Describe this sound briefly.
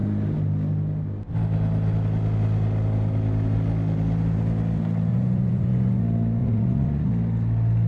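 An engine running steadily with a low pitched hum.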